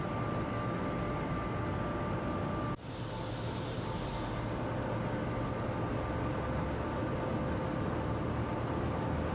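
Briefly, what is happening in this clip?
Kaohsiung MRT Red Line metro train at the platform, with a steady running hum and a few high steady tones from its equipment.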